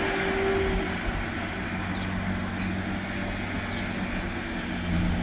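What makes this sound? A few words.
excavator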